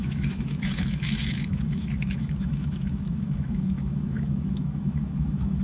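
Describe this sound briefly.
Close-up eating of a foil-wrapped pretzel-bun bacon cheeseburger.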